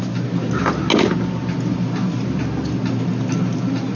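Small metal relay parts being handled and worked apart by hand: faint scattered ticks and one sharper click about a second in as the armature is freed, over a low steady hum.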